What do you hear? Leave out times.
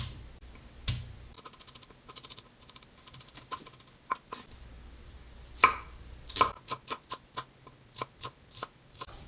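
Kitchen knife chopping on a wooden cutting board.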